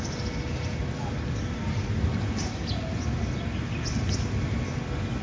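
Birds chirping in short, high calls, a quick run of them at the start and a few more around the middle, over a steady low rumble.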